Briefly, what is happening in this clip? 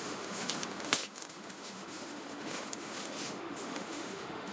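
Cardboard box flaps being handled and styrofoam packing peanuts rustling.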